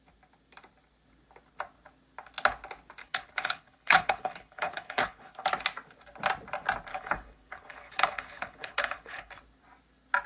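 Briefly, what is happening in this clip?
Cooked lobster tail shell cracking and crunching as hands press it against a wooden cutting board and break it open.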